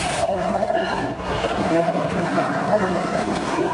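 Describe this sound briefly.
A CSX GE ET44AH locomotive's air horn sounds three blasts.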